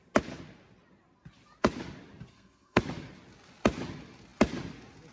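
Aerial fireworks bursting overhead: six sharp bangs about a second apart, each trailing off in echo.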